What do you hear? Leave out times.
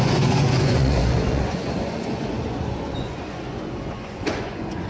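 Street traffic with a road vehicle passing close by.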